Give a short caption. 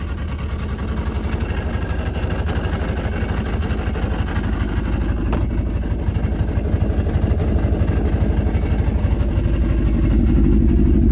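Yamaha RX-1 snowmobile's four-stroke inline-four engine idling steadily.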